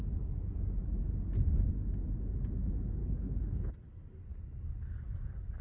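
Car cabin noise while driving: a steady low rumble of engine and tyres on the road, which drops abruptly to a quieter rumble about four seconds in.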